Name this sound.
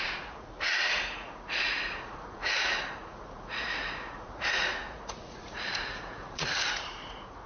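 pistol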